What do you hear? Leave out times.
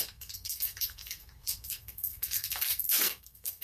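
Foil wrapper of a Pokémon trading-card booster pack being torn open and crinkled by hand.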